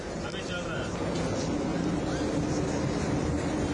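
Mobile crane's engine running and road noise heard inside the cab while driving. A steady drone firms up about halfway through as the noise grows slightly louder.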